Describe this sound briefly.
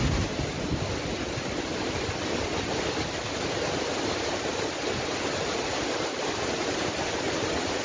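Waterfall's falling water rushing, a steady even noise throughout.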